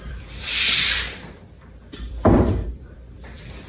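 Pottery being handled on a wooden workbench: a short rustling hiss, then one sharp knock about two and a half seconds in, as a piece is set down.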